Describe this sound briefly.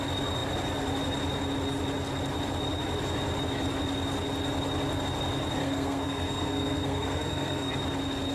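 Hastings diesel-electric multiple unit 1001 standing with its engine running at idle.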